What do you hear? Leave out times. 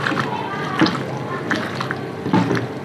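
A hand mixing raw chicken pieces in a thick, wet masala marinade in a bowl: scattered soft squelches and small clicks.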